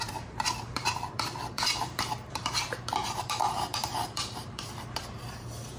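Kitchen utensils and containers clinking, tapping and scraping irregularly as ingredients go into a blender jar, with a few brief ringing clinks about three to four seconds in. A faint steady low hum runs underneath.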